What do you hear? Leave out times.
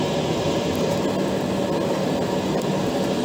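Steady cabin noise inside an Embraer ERJ 195 airliner taxiing: its turbofans at low power and the cabin air conditioning give an even hum with several constant tones.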